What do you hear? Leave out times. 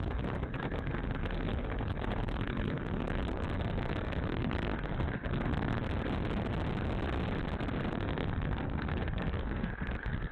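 Loud, steady rush of a motorcycle ride at speed: wind buffeting the microphone over the running engine and road noise.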